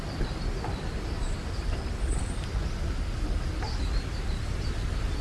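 A steady low rumble, with small birds chirping faintly in short notes above it.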